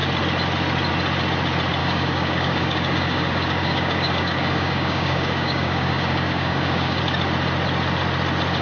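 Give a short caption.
Tractor engine running steadily while pulling a potato digger through the soil, with a steady rattling from the digger over the engine note.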